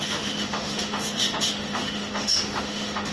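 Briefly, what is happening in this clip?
Young tabby cat making a few short meows while its head is scratched, over a steady low hum.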